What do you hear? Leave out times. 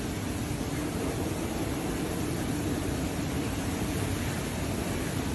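Hurricane wind and heavy wind-driven rain lashing a street: a steady, loud rushing noise.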